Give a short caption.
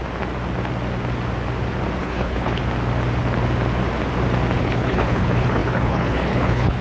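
Steady hiss and low hum of an old film soundtrack, growing slightly louder.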